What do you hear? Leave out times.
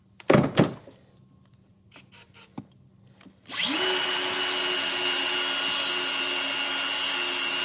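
Milwaukee M18 FUEL cordless pipe threader motor running with a steady whine as its die head cuts threads on a steel pipe.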